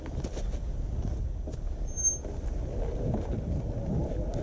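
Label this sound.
wind noise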